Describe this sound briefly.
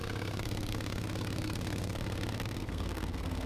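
Harley-Davidson V-twin engine and exhaust running steadily while the motorcycle rides down the road.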